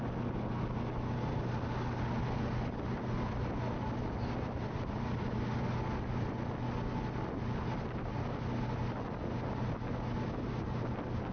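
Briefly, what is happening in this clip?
Motorboat engine running at a steady speed with a low hum, mixed with the rush of the wake and wind buffeting the microphone.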